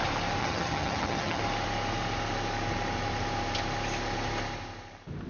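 Nissan Serena e-Power minivan running steadily, a low hum with a steady whine over it, which fades out about four and a half seconds in. A single sharp click follows.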